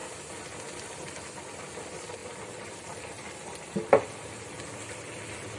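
Masala-coated prawns frying in oil in a kadai on low heat: a soft, steady sizzle, with one sharp knock about four seconds in.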